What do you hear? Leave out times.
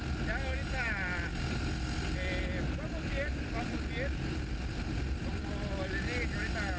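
Motorcycle ridden at highway speed: a steady, loud rumble of engine and wind noise on the mounted microphone, with a voice-like sound coming and going over it.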